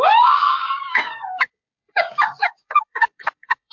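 A person's high-pitched squeal of laughter rising in pitch and lasting about a second and a half, followed by a run of quick, short bursts of laughter.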